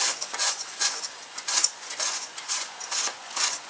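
Plastic oil filter housing cap on a 2.4L Ecotec engine being unscrewed by hand, giving short rasping scrapes, about two or three a second, as the threads and fingers turn it.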